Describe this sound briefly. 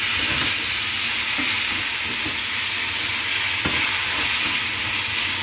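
Sliced white mushrooms sizzling in hot olive oil and garlic in a frying pan, a steady hiss.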